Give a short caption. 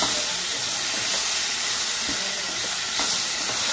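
Onions and spices sizzling in oil in a kadhai, a steady hiss.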